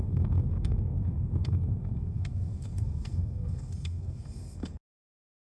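Steady low tyre-and-road rumble inside the cabin of an electric car driving along a highway, with a few faint ticks; it cuts off suddenly about five seconds in.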